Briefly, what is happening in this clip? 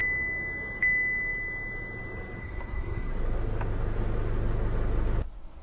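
A run of car engine starts heard from the driver's seat: a Chevrolet truck's engine idling.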